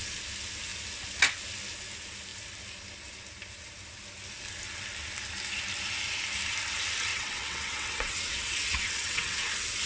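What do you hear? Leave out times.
Smoked pork pieces and onions sizzling in oil in an enamelled cast-iron pot while being stirred with a wooden spoon.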